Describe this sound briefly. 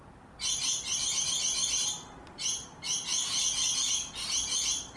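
Rainbow lorikeets yelping: a long run of short, high-pitched calls one after another.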